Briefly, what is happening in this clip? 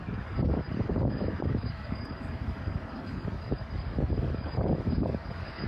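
Steady outdoor rushing noise with irregular low thumps and rumbles.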